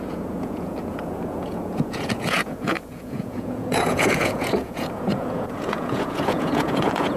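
Flat pry bar scraping under asphalt roof shingles and prying out roofing nails around a cut vent hole: irregular scrapes and sharp clicks, busiest from about three and a half seconds in.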